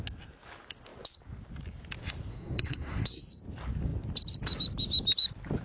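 High-pitched whistle blasts, all at one pitch: a short blast a little over half a second in, a longer blast about two and a half seconds in, then a quick run of short pips near the end. Footsteps swish through rough grass and heather underneath.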